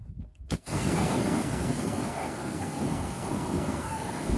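Pressure washer jet spraying onto an alloy wheel, rinsing off acid wheel cleaner: a steady, loud hiss that starts suddenly about a second in and cuts off abruptly near the end.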